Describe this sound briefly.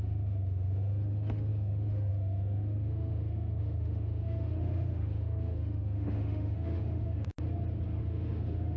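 Side-by-side off-road vehicle's engine running at steady trail speed, a loud, steady low drone heard from inside the cab.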